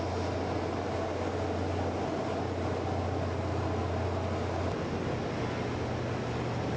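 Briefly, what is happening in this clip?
Steady deep hum of heavy machinery during the rocket's rollout to the launch pad, with a faint high whine that wavers up and down. The sound changes abruptly a few times.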